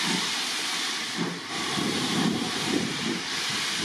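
Steady loud hiss of steam escaping from the LMS Ivatt Class 2MT steam locomotive 46512, with irregular low rumbles underneath.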